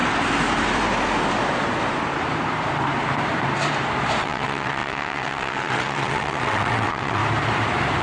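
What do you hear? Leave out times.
Road traffic: cars passing by one after another, the noise swelling and fading several times.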